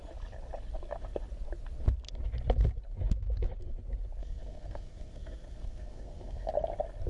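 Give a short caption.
Muffled sound of a camera underwater: water sloshing and gurgling around it, with irregular low thumps.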